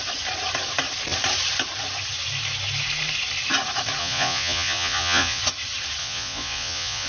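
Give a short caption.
Sliced onions and cumin seeds frying in hot oil in a metal kadai, sizzling, while a long metal spatula stirs them and scrapes and clicks against the pan.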